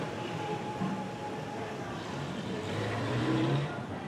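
Street traffic: a small car drives slowly past close by, engine and tyres growing louder to a peak near the end as it passes.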